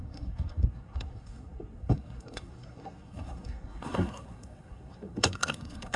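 Scattered clicks, knocks and rattles of fishing gear and the boat as a hooked bass is landed by hand, loudest in a short cluster near the end, over a low steady hum.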